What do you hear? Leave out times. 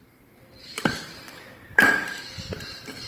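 A thick-bladed bush knife (7 mm spine, 25 cm blade) chopping into a fairly hard wooden stake, splitting off chips.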